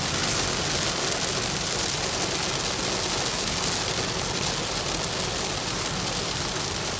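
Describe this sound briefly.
Heavy rain pelting the windshield and roof of a car at highway speed, heard from inside the cabin over steady road noise.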